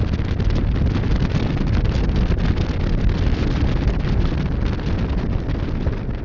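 Wind rushing over the microphone of a riding cruiser motorcycle, with the motorcycle's engine running underneath, easing a little in the last few seconds.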